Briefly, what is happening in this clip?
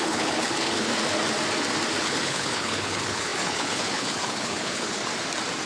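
N gauge model trains running on the layout.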